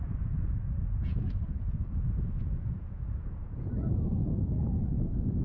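Wind buffeting the microphone: a loud, steady low rumble that swells about three and a half seconds in.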